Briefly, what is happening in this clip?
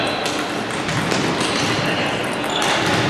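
Table tennis balls clicking off tables and bats, many scattered hits from rallies at several tables, over a steady background of voices.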